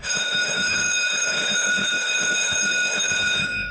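Electric school bell ringing steadily for about three and a half seconds, then cutting off: the morning bell that starts the school day.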